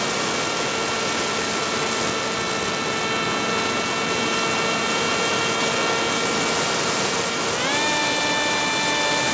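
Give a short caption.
FPV quadcopter's brushless motors and propellers whining, heard through the onboard camera over a steady rush of air.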